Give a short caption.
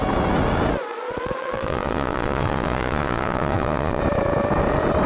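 Quadcopter motors and propellers whining, with several tones that slide down and up as the throttle changes, over heavy wind buffeting on the onboard microphone.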